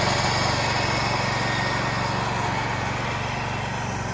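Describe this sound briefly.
A 1969 Ford 140 garden tractor's engine running steadily with its mower deck spinning, mulching dry leaves. The sound swells and fades a little several times as the tractor drives away and turns.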